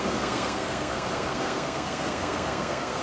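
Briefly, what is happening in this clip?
Bulleid Battle of Britain class steam locomotive 34052 Lord Dowding and its train rolling slowly past, a steady rumble of wheels on rail with hiss.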